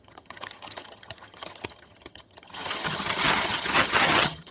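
Clear plastic wrapping crinkling as it is handled: light scattered rustles at first, then louder, continuous crinkling from about three seconds in that breaks off briefly just before the end.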